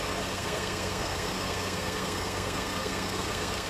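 A vehicle engine idling steadily, a low even hum over a constant rushing noise.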